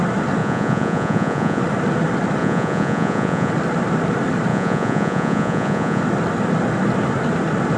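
Car engine idling steadily, heard from inside the cabin while the car sits stopped in traffic.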